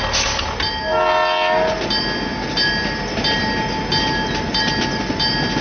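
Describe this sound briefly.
A steady low rumble.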